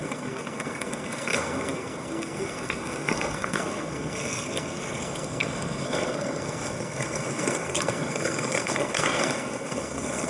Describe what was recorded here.
Skateboarding on the esplanade, sunny day. Tech Note : Ambeo Smart Headset binaural → iPhone, listen with headphones.